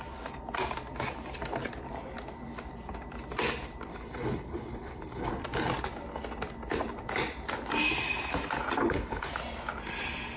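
Hard plastic clicks and taps as a tinted football visor is worked onto a helmet's facemask. A few sharp clicks are spread out, with the loudest about three and a half seconds in, and a busier run of clicking and rattling near the end.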